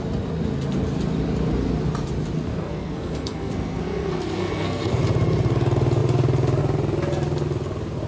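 Engines of passing street traffic, one running close and loud from about five to seven seconds in, then fading.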